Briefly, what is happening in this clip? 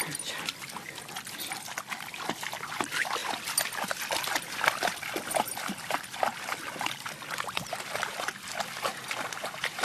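Dogs wading through shallow lake water.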